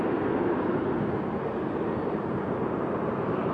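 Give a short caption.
Boeing 737 jet engines at takeoff thrust, a steady rushing rumble as the airliner lifts off and climbs away.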